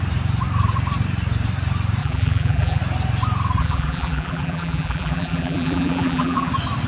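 Outdoor background noise: a steady low rumble with a few faint, short wavering calls about every two and a half seconds and light ticking high above. It cuts off suddenly near the end.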